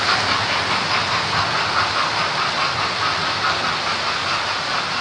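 Model trains running on the layout's track: a steady, even running noise of small locomotives and coaches moving along the rails.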